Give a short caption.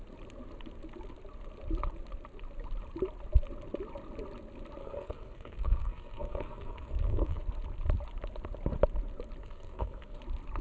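Muffled underwater noise heard through a waterproof camera housing: water sloshing, with irregular low thumps.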